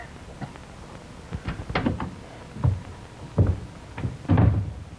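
A person walking in through a door on a wooden floor: a series of irregular soft thumps and knocks, loudest about two seconds in and again near the end.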